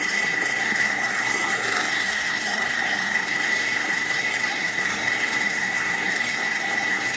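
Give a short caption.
Truck-mounted borewell drilling rig drilling with its air hammer: engine and compressor running steadily under the hammering of the bit, with a constant high whine, while compressed air blows rock dust out of the bore hole.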